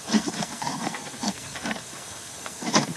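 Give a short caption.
Lightweight expanded-clay (Leca) blocks being set in place and shifted against one another: a series of irregular dull knocks and scrapes.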